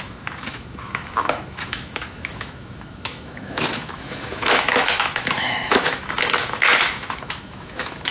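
Plastic zip-top bag crinkling and crackling as it is squeezed by hand to pipe icing out of a snipped corner, the crackles growing thicker in the second half.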